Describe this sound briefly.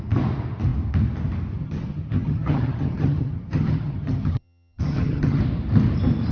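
Several basketballs being dribbled on a hardwood gym floor: rapid, overlapping bounces with a few short high squeaks.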